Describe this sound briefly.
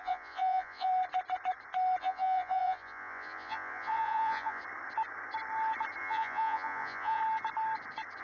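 Morse code (CW) received on a shortwave amateur radio transceiver tuned to 21.009 MHz: a clear keyed tone sends dots and dashes over steady band hiss.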